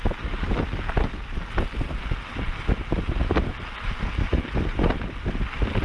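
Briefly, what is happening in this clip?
Wind buffeting the camera's microphone during a mountain bike ride down a dirt trail, over the rumble of the tyres on dirt. Frequent short knocks and rattles from the bike come as it goes over bumps.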